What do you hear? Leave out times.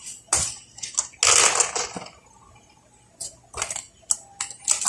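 Scattered light clicks and taps of pencils and pens on a table as a kitten paws at a pencil.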